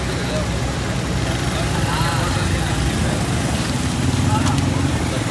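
Cattle market ambience: faint, scattered distant voices over a steady low rumble, getting suddenly louder just before the end.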